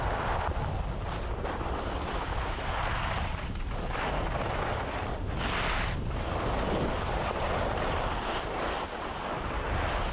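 Wind buffeting a GoPro HERO10's microphone during a fast ski run, a steady rumble, with swells of hiss from skis scraping across the snow through the turns, the loudest about five and a half seconds in.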